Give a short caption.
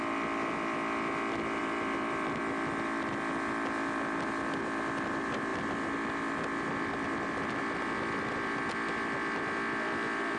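V6 outboard motor running at a steady speed under load, towing a water skier. Its pitch and loudness hold even throughout.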